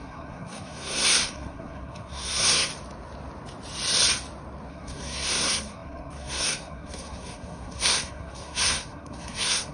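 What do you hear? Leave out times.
Stiff hard-bristle push broom sweeping dirt and dry leaves across concrete paver bricks in a series of scratchy strokes.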